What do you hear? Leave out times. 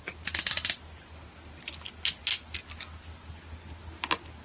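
Hands handling a tape-wrapped cardboard shipping box, picking and scraping at the packing tape: scattered taps, scrapes and rustles.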